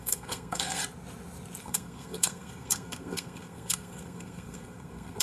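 Eating sounds at a table: scattered light clicks and taps of eating utensils against dishes and food containers, with a short rustling scrape about a second in, over a faint steady hum.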